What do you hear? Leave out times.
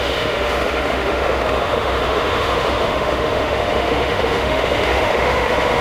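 Diesel-hydraulic locomotive hauling a passenger train toward the listener, its engine working hard and growing steadily louder as it approaches.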